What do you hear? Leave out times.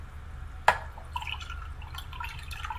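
Water poured from a drinking glass into a stainless steel saucepan.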